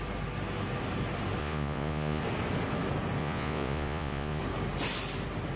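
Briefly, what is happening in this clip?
Steady, loud running noise of powder-coating booth machinery, with a faint steady hum in it, broken by three short hisses.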